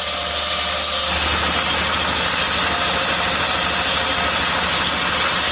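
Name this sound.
circular saw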